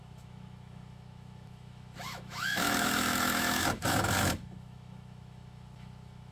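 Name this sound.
power tools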